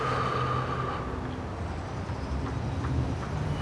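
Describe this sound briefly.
Layered sound-design effects over a low steady drone.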